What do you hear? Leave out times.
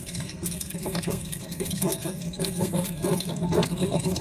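Barbecue grill lid knocking shut.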